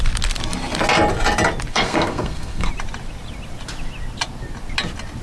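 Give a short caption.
Clear plastic bag of small metal mounting hardware rustling while bolts and washers clink together as they are picked out by hand, heard as irregular sharp clicks.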